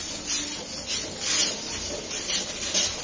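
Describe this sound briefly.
Spatula scraping and knocking irregularly against a metal wok as a thick chicken sauce is stirred over high heat, with a faint sizzle underneath; tapioca-starch slurry is being stirred in to thicken the sauce.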